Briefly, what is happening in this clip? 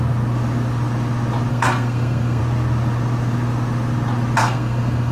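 Steady low hum of a running computer.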